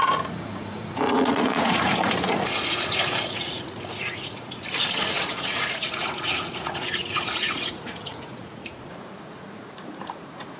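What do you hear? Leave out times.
A few knocks and one sharp clack.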